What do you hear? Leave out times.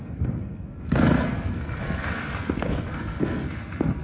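Fireworks going off: a series of sharp bangs.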